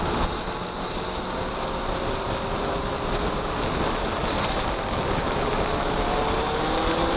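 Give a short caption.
Mazda MX-5's four-cylinder engine running hard under racing load, heard on board over heavy wind and road noise.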